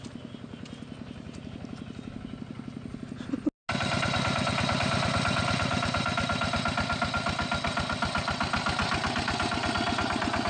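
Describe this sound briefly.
Two-wheel walking tractor's single-cylinder diesel engine chugging steadily as it pulls a loaded trailer.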